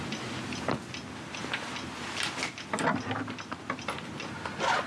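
Handling noises of someone dressing for the outdoors: a sharp knock about half a second in, then short bursts of clicks and rustling of clothing and boots as they are pulled on.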